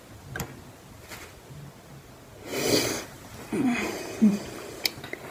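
Mostly a quiet room, with one breathy exhale about two and a half seconds in and a couple of faint isolated clicks.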